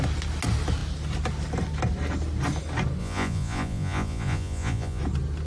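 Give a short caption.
Light clicks and ticks of a Phillips screwdriver working the factory head unit's mounting screws.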